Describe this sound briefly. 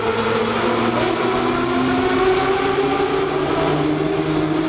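Motorcycle engine pulling hard under acceleration.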